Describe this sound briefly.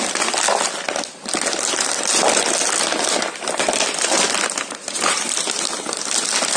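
Clear plastic bags crinkling and rustling as hands unwrap and handle motorcycle handguard parts, in irregular bursts.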